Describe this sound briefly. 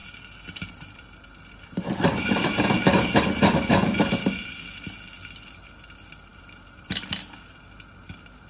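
Popcorn popping in a glass-lidded pan on the stove.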